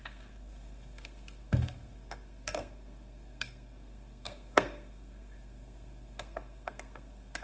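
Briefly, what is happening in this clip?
Sparkling lemon water poured from a plastic bottle into a glass over lemon slices and fizzing.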